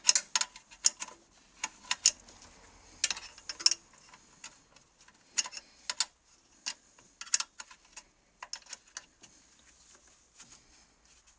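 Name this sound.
wrench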